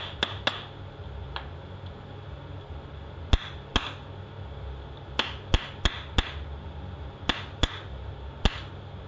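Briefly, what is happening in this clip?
Hammer tapping a cap into an aluminium CD4E transmission case while a C-clamp presses it in: sharp metallic taps in irregular clusters of a few at a time. A steady low hum runs underneath.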